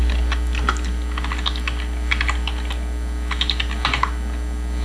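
Computer keyboard keystrokes, faint, in uneven clusters of clicks as a line of code is typed, over a steady low hum.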